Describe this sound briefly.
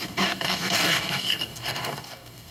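Handling noise as the transceiver is picked up and moved on the bench.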